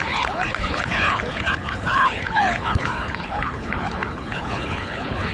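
Voices of players and spectators calling out across an open grass soccer pitch, short high-pitched shouts with no clear words, over an open-air background, with a few sharp knocks in the first half.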